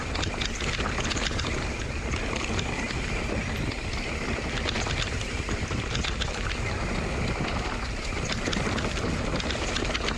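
Mountain bike rolling over a rocky dirt trail: tyres running over loose stones and the bike rattling with many quick clicks and knocks, under steady wind noise on the microphone.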